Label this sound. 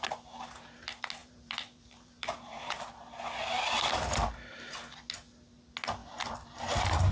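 RC car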